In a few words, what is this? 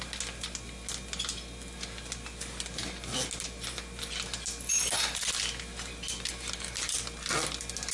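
plastic bag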